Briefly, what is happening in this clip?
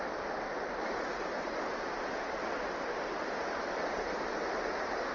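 Fast, muddy floodwater rushing through a swollen river channel close by: a loud, steady rush of turbulent water.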